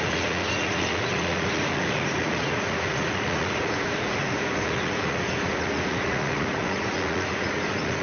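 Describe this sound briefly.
Many herons calling at once from a crowded roosting colony, a dense, continuous chatter of short overlapping calls, over a steady mechanical hum.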